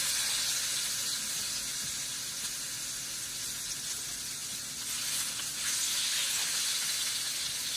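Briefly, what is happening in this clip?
Seasoned salmon fillets sizzling loudly in hot olive oil in a nonstick frying pan.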